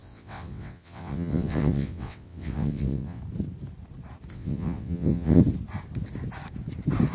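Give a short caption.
A young cutting-horse colt's hooves thudding in deep, loose arena sand as it lopes and trots around the handler.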